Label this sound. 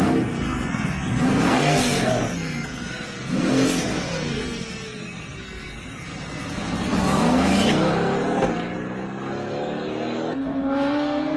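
car engine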